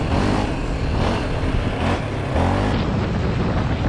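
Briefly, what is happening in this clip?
Yamaha Raptor 700R ATV's single-cylinder engine with aftermarket Monster exhaust, ridden hard on a dirt trail; the engine pitch climbs and drops again and again as the throttle opens and closes through the gears.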